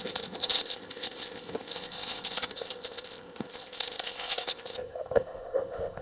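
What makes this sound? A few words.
ratchet wrench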